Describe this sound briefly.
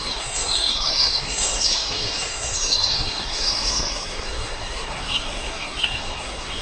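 Songbirds chirping and singing over a steady rush of flowing water.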